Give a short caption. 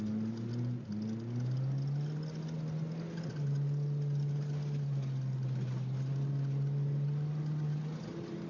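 Car engine heard from inside the cabin, revving hard on an ice track.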